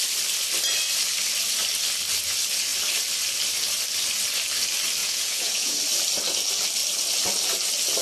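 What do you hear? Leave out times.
Katla fish steaks shallow-frying in hot oil in a kadai.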